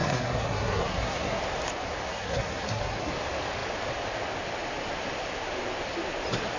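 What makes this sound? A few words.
river water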